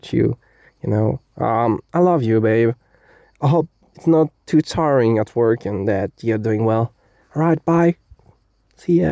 Speech > Solo speech
Surfer dude - Cringe BF voice message
Subject : Recording my friend going by OMAT in his van, for a Surfer like voice pack. Date YMD : 2025 August 06 Location : At Vue de tout albi in a van, Albi 81000 Tarn Occitanie France. Shure SM57 with a A2WS windshield on the left channel, and a Samsung A51 phone on the right channel. Weather : Sunny and hot, a little windy. Processing : Trimmed, some gain adjustment, tried not to mess too much with it recording to recording. Done inn Audacity. Some fade in/out if a oneshot.